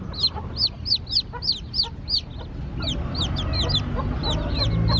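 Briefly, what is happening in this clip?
A brood of newly hatched chicks peeping rapidly and continuously, short high-pitched falling peeps, over a low rumble.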